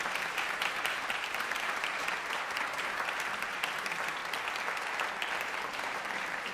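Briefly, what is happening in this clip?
Audience applauding steadily after a performance.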